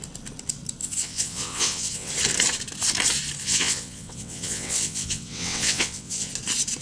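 Paper rustling as the pages of a small instruction booklet are flipped through by hand: a long run of quick, crisp flicks and rustles.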